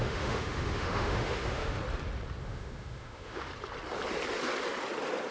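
Sea water rushing and splashing along the hull of a sailing ketch under way through rough seas, with wind buffeting the microphone as a low rumble. It fades out near the end.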